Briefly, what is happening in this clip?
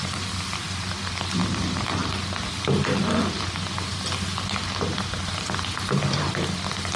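Soaked chana dal deep-frying in hot oil: a steady bubbling sizzle. A slotted steel spoon stirring the dal gives a few short knocks and scrapes against the pan.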